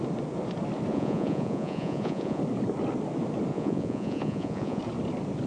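Steady wind rumble buffeting a camcorder microphone on open water.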